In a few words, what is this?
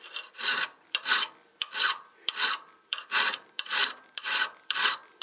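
file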